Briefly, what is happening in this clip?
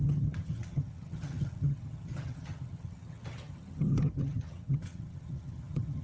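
Footsteps thudding irregularly over a debris-strewn floor, with low knocks from the hand-held camera and a crackle of loose debris underfoot.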